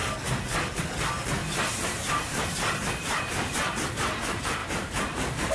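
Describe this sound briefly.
Steam train running with a steady, rhythmic beat that quickens slightly over time.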